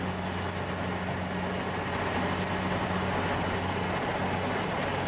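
Rice combine harvester running while it cuts standing rice: a steady, low engine hum under the even noise of the header and threshing machinery.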